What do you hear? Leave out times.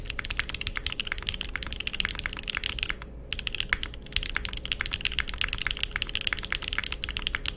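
Fast, continuous typing on a Keycult No. 2/65 custom mechanical keyboard: Auralite linear switches lubed with 205g0, an aluminium plate and GMK doubleshot keycaps, with a few brief pauses in the key strokes.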